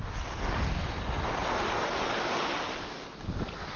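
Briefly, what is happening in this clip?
Wind buffeting the microphone of a camera on a moving skier.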